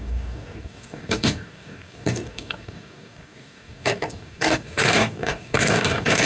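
Colour pencil scratching on paper in quick, repeated strokes, starting near the middle and getting denser and louder toward the end, after a couple of isolated taps earlier on.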